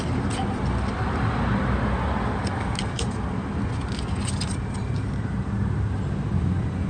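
Tarot cards being handled in their metal tin: faint clicks and taps, with one sharper click about three seconds in, over a steady low background rumble.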